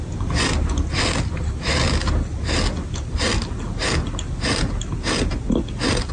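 A person chewing a mouthful of sand: gritty crunches repeating in an even rhythm about one and a half times a second.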